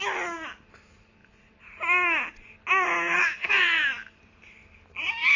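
Baby babbling in four short, high calls that bend up and down in pitch, then a louder, longer call starting near the end.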